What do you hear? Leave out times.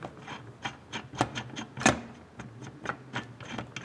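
Small metal parts and hand tools clicking and rattling as a chainsaw crankcase and crankshaft are handled and fitted together by hand.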